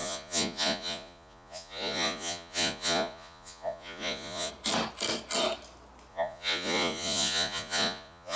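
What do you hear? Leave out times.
Hand carving tools cutting into walnut.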